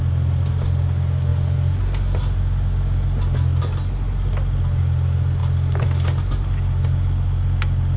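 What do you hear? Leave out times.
Kubota KX040-4 mini excavator's diesel engine running steadily as the machine tracks across loose dirt and digs with its bucket.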